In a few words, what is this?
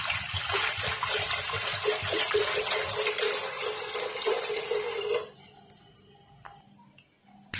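pouring water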